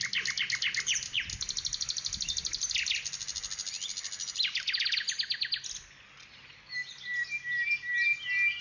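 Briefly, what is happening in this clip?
Songbirds singing and chirping in rapid high trills, several phrases overlapping in bursts.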